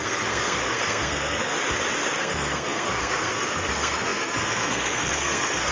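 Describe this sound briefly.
Handheld gas torch flame hissing steadily as it heats scrap silver in a crucible.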